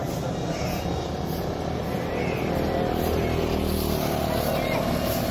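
Road traffic: a motor vehicle engine running close by, over a steady low rumble, growing louder about three and a half seconds in and then easing off as it passes.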